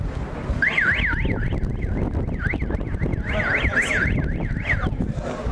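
A high warbling tone that sweeps rapidly up and down several times a second, starting about half a second in and stopping shortly before the end, over steady wind noise on the microphone.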